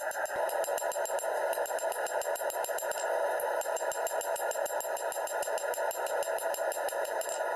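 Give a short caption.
Hand hammering of a hot 1070 steel sword blade on an anvil, heard as a fast, even patter of light clicks over a steady hiss rather than separate ringing blows.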